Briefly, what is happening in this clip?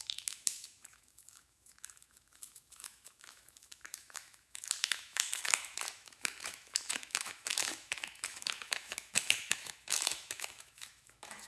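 Clear plastic bag of jelly slime crinkling and tearing as it is handled and pulled open by hand, in three bursts of dense crackling with quieter pauses between.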